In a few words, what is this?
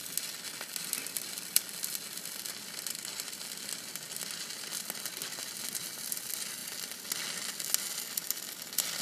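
welding arc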